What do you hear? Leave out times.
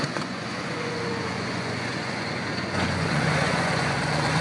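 M4 Sherman tank's engine running as the tank drives on the road, its note rising and falling as it speeds up and slows. The sound changes abruptly a few times.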